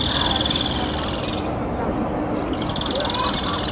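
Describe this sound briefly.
Masked water tyrant giving two buzzy, rattling calls.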